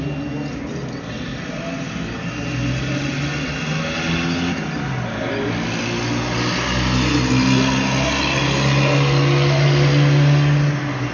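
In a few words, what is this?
vehicle engine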